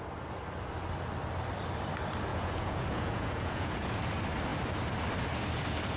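Approaching diesel freight locomotives, EMD SD70ACe and GE C44-9W units, running with a steady low engine rumble that grows slowly louder as they draw nearer.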